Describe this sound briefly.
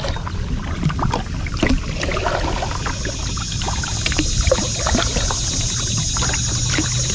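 Water lapping and trickling against the hull of a Moken 12.5 kayak moving through calm water, with scattered knocks.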